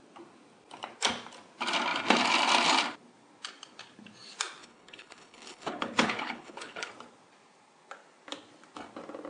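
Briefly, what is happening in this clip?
Plastic building bricks and gear parts clicking and knocking irregularly as they are pressed and fitted together by hand.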